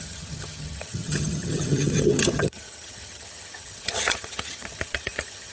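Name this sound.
water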